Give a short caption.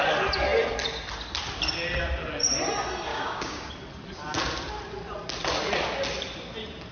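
Soft volleyball rally in a gym: repeated sharp slaps of hands and forearms on the light rubber ball and its thumps on the wooden floor, echoing in the hall, with players' voices calling between hits.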